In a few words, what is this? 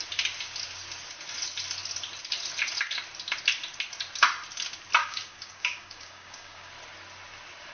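frying oil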